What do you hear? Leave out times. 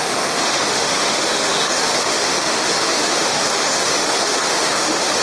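Trout frying in oil in a pan on a portable gas stove: a steady sizzle with a few small pops.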